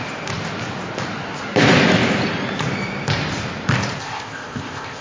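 An American football hitting a hardwood gym floor: one loud thud about two seconds in, then a few smaller bounces, each echoing in the large gym.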